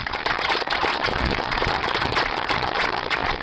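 Loud applause from a small group: many people clapping their hands in quick, uneven claps.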